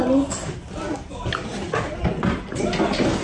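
Soft talking voices with two short knocks, about one and two seconds in, as fruit is picked up off a wooden table.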